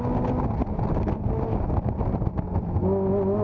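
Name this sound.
car engine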